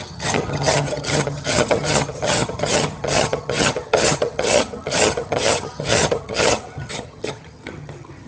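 Young green papaya being shredded on a hand shredder: quick, rhythmic rasping strokes, about two and a half a second, that stop about seven seconds in.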